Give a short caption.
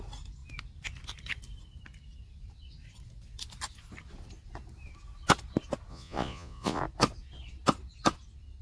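Cleaver chopping a raw chicken on a round wooden chopping block: sharp, irregular chops in quick clusters.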